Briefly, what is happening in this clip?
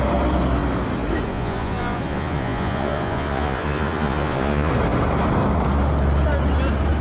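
Road traffic.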